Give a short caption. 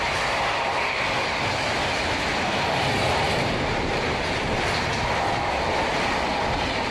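Passenger express train approaching and running through a station at high speed. A horn sounds in the distance early on.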